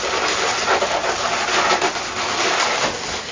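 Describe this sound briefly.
Latex modelling balloons squeaking and rubbing against each other as they are twisted and wrapped together, with many short sharp squeaks scattered throughout.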